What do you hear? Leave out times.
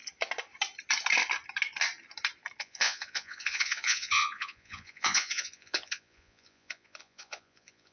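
Hard plastic parts of a battery-powered toy train engine clicking, tapping and rattling as it is handled and put back together with a screwdriver. The sound is a scatter of separate clicks and knocks.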